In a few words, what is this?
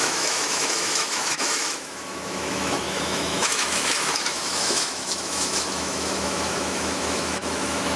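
engine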